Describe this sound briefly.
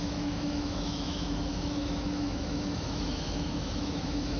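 Gravity-feed paint spray gun hissing as compressed air atomises paint in repeated passes, over the steady hum of the spray booth's ventilation. The hiss swells and eases with each pass.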